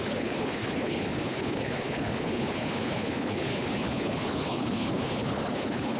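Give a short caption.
Muddy floodwater rushing fast down a gravel and stone channel in a flash flood: a loud, steady rushing noise.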